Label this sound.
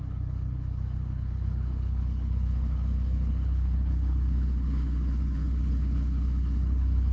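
car engine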